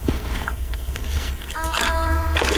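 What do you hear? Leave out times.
Water sloshing and splashing against the side of a small boat as a wels catfish is released over the gunwale, over a steady low rumble.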